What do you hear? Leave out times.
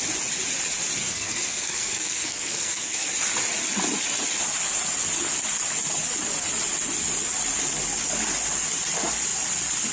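Steady rush of water pouring into a shallow tiled fish tank, with scattered short splashes as rohu thrash and a hand net and wading legs move through the water.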